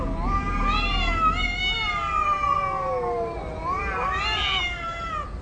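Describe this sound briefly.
Two cats yowling at each other face to face: long, drawn-out, wavering caterwauls, sometimes overlapping.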